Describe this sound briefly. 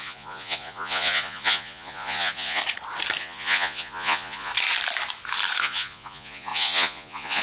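Siberian husky biting and chewing a whole raw tilapia.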